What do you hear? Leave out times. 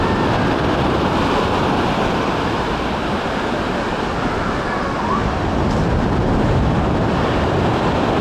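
Small waves washing onto a sandy beach, a steady surf noise that swells and eases gently, with wind buffeting the microphone.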